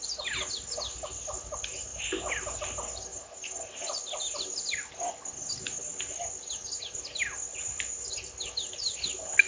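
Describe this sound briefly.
Blacksmith lapwings giving their sharp metallic "tink" alarm calls in quick runs, several times, as a nyala comes close. Behind them there is a steady high insect drone and the chirps of other birds.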